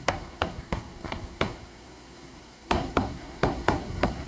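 Chalk tapping and knocking against a blackboard while a word is written: a quick run of sharp taps, a pause of about a second, then another run of taps.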